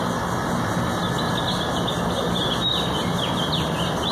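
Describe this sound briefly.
Many small birds chirping together in quick, overlapping high chirps, busiest in two stretches, over a steady background noise.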